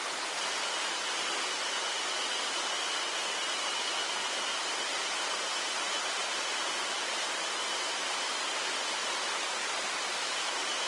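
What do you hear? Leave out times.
Mountain stream rushing over rocks: a steady, even rush of flowing water.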